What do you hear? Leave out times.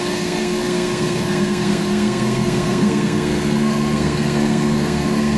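Steady hum of a ship's deck crane machinery, heard from inside the operator's cab, with several steady tones.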